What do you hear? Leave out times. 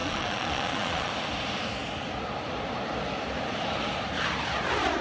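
A bang fai saen, a large Thai black-powder rocket, ignites on its launch tower with a sudden loud start and climbs away with a steady rushing hiss from its motor.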